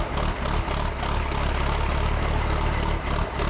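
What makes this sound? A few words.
tractor engine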